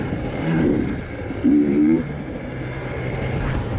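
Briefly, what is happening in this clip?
Dirt bike engine heard close up from on the bike, revving up and down over and over as it is ridden over rough off-road ground, its pitch rising and falling with each opening of the throttle.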